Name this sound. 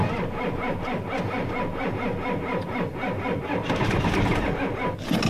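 diesel engine starter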